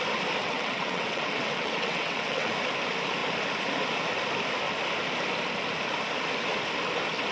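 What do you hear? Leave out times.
River rapids rushing and churning over boulders: a steady, unbroken roar of whitewater.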